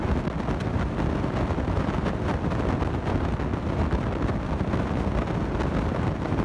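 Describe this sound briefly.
Refrigeration compressors of commercial glass-door beverage coolers running: a steady, loud rushing hum with no distinct tone.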